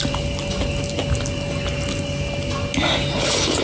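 Fingers squishing and mixing moist rice with sisno (stinging-nettle) curry on a steel plate: small wet clicks and squelches, louder from about three seconds in, with mouth-chewing sounds, over a faint steady hum.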